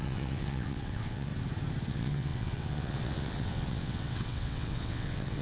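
Motorcycle engine running steadily under way, mixed with a dense low rumble of road and wind noise, heard from a camera mounted on the moving bike.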